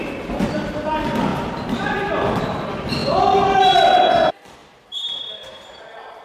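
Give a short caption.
Court sound of an indoor basketball game in an echoing sports hall: players shouting and calling out, a basketball bouncing on the hardwood, and short high sneaker squeaks.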